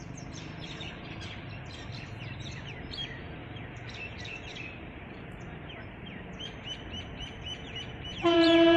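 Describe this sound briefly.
Birds chirping and calling over a low background rumble.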